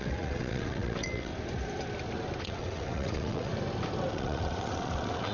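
Busy city-street hubbub: traffic noise and indistinct voices of a crowd, steady and dense, with a few sharp clicks or clinks in the middle.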